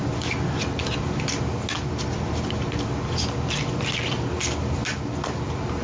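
A deck of tarot cards with thin, flexible laminated cardstock being shuffled gently by hand, the cards clicking and slapping irregularly about three times a second.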